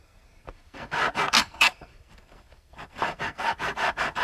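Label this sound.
wood rubbing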